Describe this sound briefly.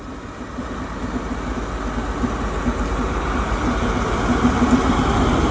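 Class 43 HST power car's diesel engine running at standstill.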